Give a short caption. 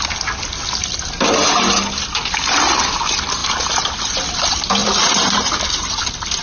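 Water splashing and dripping as a wet fishing net full of small fish is shaken and handled in shallow pond water.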